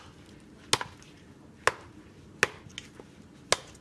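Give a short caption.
Small axe chopping and hewing a stick of wood laid on a wooden block.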